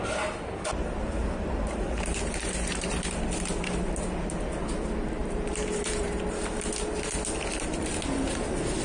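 Scattered light clicks and ticks over a steady low hum, thickest through the middle.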